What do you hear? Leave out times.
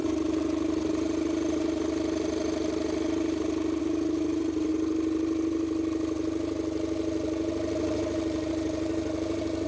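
60 hp Evinrude outboard motor running steadily at an even speed on a test stand, with no revving, and water splashing from its lower unit.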